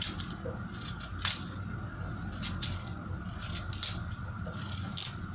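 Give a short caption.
Knife cutting into a raw potato and snapping off chunks that drop into the pan.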